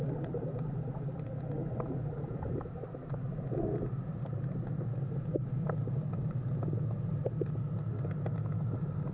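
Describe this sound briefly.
Underwater ambient noise picked up by a submerged camera.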